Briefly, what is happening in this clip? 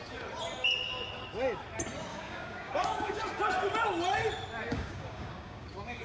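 Basketball game sounds echoing in a gymnasium: the ball bouncing on the hardwood floor, sneakers squeaking, and players and spectators calling out.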